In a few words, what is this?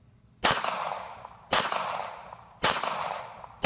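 handgun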